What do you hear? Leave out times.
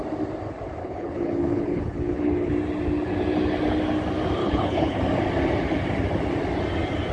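Siemens Desiro class 460 electric multiple unit passing close by, a steady electric hum and the rush of its wheels on the rails.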